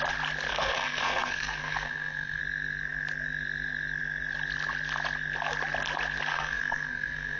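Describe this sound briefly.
A frog chorus.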